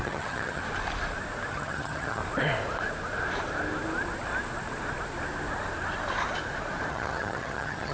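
Steady rushing of a fast-flowing river past the bank, with a short murmur from a person about two and a half seconds in.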